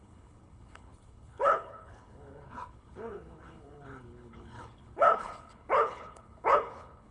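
Dog barking: one bark about one and a half seconds in, then three more about a second apart near the end, with softer whining between them.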